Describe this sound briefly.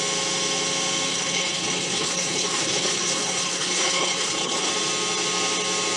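Metal lathe running with a steady electrical hum made of several unchanging tones.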